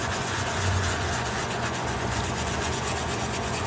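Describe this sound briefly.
Stencil brush swirling paint over a stencil on a canvas tote bag: a faint, dry rubbing of bristles on the stencil and canvas.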